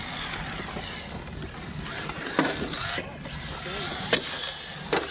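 Electric 1/10-scale RC cars driving on asphalt: a steady tyre and running noise with a high motor whine that rises in pitch a few times. A few sharp clicks come in the second half.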